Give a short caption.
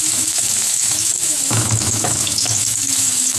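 Chopped garlic sizzling in hot cooking oil in a metal pan, with a wooden spatula stirring and scraping against the pan in many short clicks.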